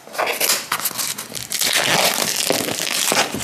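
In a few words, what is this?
packaging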